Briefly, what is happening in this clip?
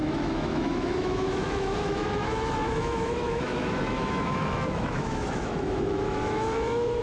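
Winged sprint car's V8 engine heard onboard, running hard at high revs.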